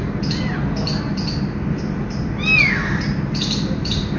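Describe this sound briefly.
A very young orange kitten mewing: four short, thin cries that rise and fall.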